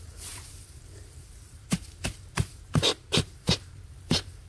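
A long-handled metal blade chopping into packed clay soil: about seven sharp strikes, roughly three a second, starting about two seconds in.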